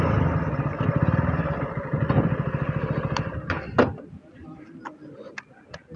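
KTM Duke 125's single-cylinder engine running at low revs as the bike rolls to a stop, then switched off about three and a half seconds in. A few light clicks follow.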